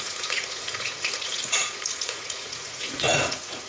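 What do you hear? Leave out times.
Garlic cloves sizzling and crackling in hot oil in an aluminium pot, the tempering (phodni) being fried.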